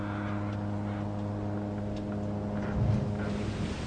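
Ship underway at sea: wind and rushing water with a steady low hum, the hum stopping a little before the end while the rush of wind and water goes on.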